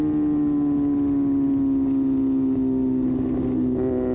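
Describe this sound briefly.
A small twin-cylinder sport motorcycle with an aftermarket exhaust, running hard under steady throttle. Its note drifts slowly in pitch, with several brief sudden jumps along the way.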